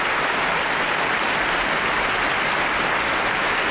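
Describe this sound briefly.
Large audience applauding steadily in a concert hall.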